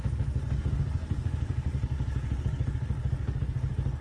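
Motorcycle engine running steadily while riding, heard from the rider's seat, with a loud, fast low exhaust beat.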